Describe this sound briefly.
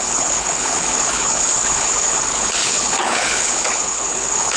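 Skateboards on a concrete floor.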